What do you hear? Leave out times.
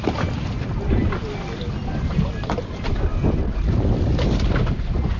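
Wind buffeting the microphone over water slapping and splashing around a fishing boat as a wet net is hauled in by hand, with many short knocks and splashes.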